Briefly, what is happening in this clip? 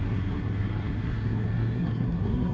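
Honda Shadow Spirit 750's V-twin engine running under way.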